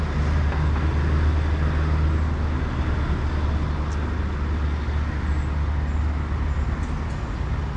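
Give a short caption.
Street traffic.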